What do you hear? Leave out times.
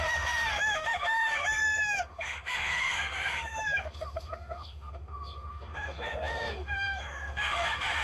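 Gamefowl roosters crowing one after another through the whole stretch, some crows running into each other, with shorter clucking calls in between. A steady low hum lies underneath.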